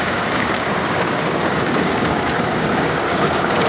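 Car wash water spraying onto the car's windows and body, heard from inside the car as a steady hiss.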